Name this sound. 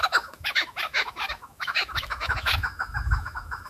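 partridge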